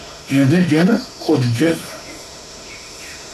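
Crickets chirping steadily in the background, with a man's voice speaking two short phrases in the first half.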